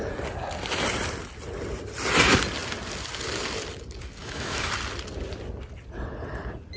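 Hand digging tool scraping into soil and dry leaf litter, with rustling as gloved hands sift the dirt to dig out a metal-detector target. Near the end, a quick run of short high beeps.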